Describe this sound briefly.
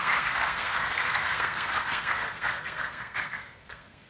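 Audience applauding.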